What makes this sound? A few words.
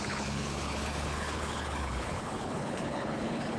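fire engine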